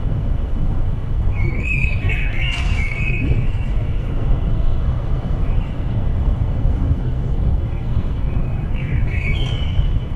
Rue Clavel, Paris, France - Paris 19th, calm courtyard
Rainy spring day, in front of the cherry blossom, MS recording with Oktava mk012 (cardio 8 adaptator + supercardioïd) from the first floor
Île-de-France, France métropolitaine, France, 5 April 2022